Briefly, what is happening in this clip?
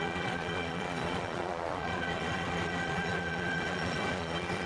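Freight train led by a high-hood EMD GP38-2 locomotive rolling at speed.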